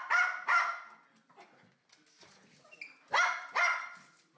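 Dog barking in short, high barks, three in quick succession and then two more about three seconds later, begging to be fed.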